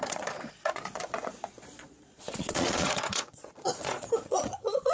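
Small plastic toy pieces clicking and clattering as they are handled, then, about three seconds in, a loud rustling scrape as the camera is picked up and moved, rubbing against the microphone.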